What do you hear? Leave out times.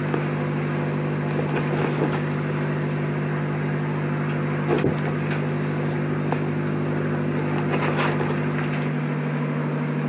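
A steady low hum runs throughout.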